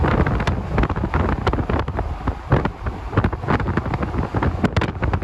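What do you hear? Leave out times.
Wind buffeting the microphone: a loud, gusty rumble with constant crackling.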